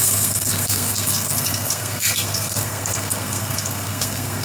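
Cashews and almonds frying gently in ghee in a steel pot on the lowest flame: a soft, steady sizzle with scattered small crackles and one sharper click about two seconds in.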